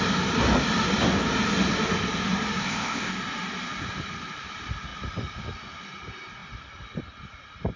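Container wagons of a freight train rolling past, a steady rumble and clatter of wheels on rails that fades away as the last wagons draw off. A few sharp knocks follow near the end.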